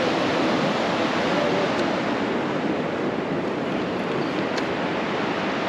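Steady rush of small surf waves breaking and washing up a flat sand beach.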